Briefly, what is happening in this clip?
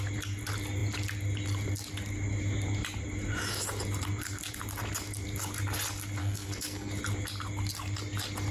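Close-miked chewing and biting of shrimp: dense, irregular small crunches and clicks, over a steady low hum.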